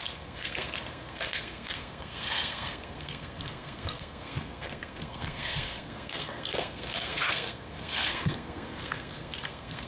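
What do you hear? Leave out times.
Gloved hands smearing thick chili seasoning paste over a napa cabbage leaf and pressing the kimchi filling onto it.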